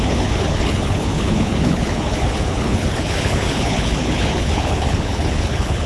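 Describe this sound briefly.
Small ocean waves washing in among rocks and splashing over them at the shoreline, a steady wash of surf.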